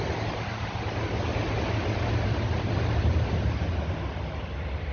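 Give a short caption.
E7-series Shinkansen passing through the station at speed without stopping.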